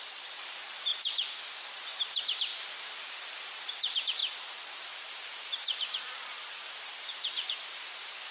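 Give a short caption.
Insects calling: a steady high-pitched drone.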